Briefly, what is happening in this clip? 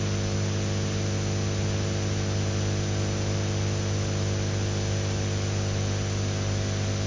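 Steady electrical mains hum, a low drone with a stack of fixed overtones, over constant hiss. It does not change.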